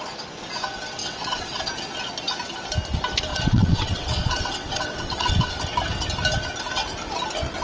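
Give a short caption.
Many cowbells on a herd of grazing cattle ringing and clanking irregularly, with overlapping tones.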